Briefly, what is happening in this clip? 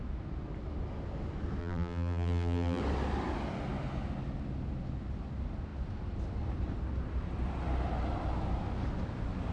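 Road traffic: a steady low rumble of engines and tyres, with cars and other vehicles swelling past several times.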